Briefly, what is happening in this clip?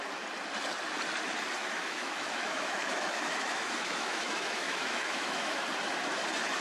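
Lake waves washing onto the shore.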